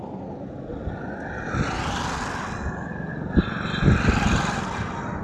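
Highway traffic: two vehicles pass one after the other, each a swell of engine and tyre noise that rises and fades. A few low thumps come in the middle.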